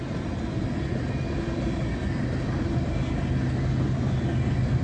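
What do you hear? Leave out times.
Empty aluminium coal gondolas of a freight train rolling past close by.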